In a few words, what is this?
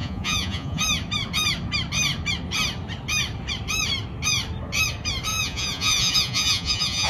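bird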